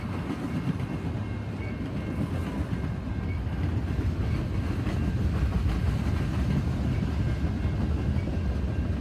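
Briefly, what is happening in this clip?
Freight train cars rolling steadily past at a level crossing. Tank cars give way to loaded centerbeam lumber flatcars, with a continuous rumble of steel wheels on the rails.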